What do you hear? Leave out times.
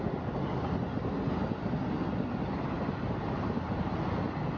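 Venice Simplon-Orient-Express passenger train, hauled by an SNCF BB 26000 electric locomotive, approaching and passing at speed.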